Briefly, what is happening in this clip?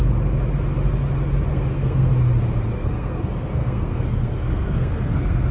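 Car engine and road rumble heard from inside the cabin while driving, the engine's hum rising and falling in pitch several times as the speed changes, over a steady deep rumble from the road.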